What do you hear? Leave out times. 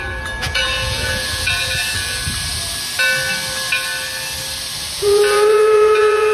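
0-6-4T Torch Lake steam locomotive's chime whistle sounding a series of blasts, the first two long and the rest shorter, over a steady hiss of escaping steam.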